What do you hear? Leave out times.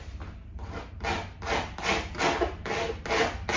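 Paint being rubbed onto a heavily textured canvas.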